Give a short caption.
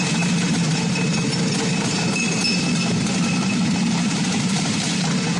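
Ensemble of Chinese drums played in a fast, continuous roll, the strikes running together into a dense, loud rumble.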